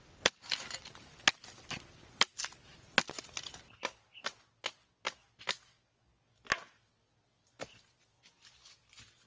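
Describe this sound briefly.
Blade chopping at a wooden stake.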